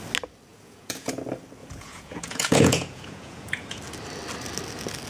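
Workbench handling noise: a sharp click near the start, some light rustling, then a louder short knock or clatter a little under halfway through, followed by faint scattered ticks.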